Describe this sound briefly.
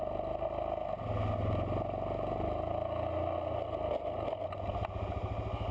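Off-road vehicle's engine running at low speed as it crawls up a rocky trail.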